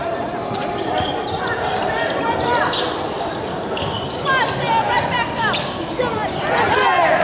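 Basketball game on a hardwood court: the ball bouncing on the floor, sneakers squeaking, and players and spectators calling out in a large echoing hall.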